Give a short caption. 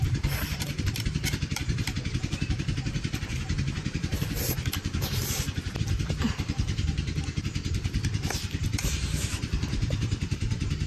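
Instant noodles being slurped and chewed.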